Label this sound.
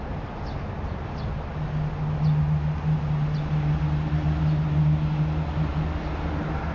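road traffic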